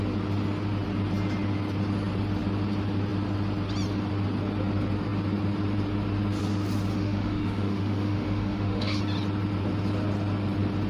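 Two short, high, wavering kitten mews, about three and a half seconds in and again about nine seconds in, over a steady low hum and hiss.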